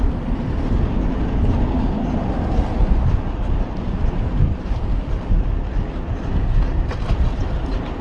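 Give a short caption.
Steady highway traffic noise with a low rumble.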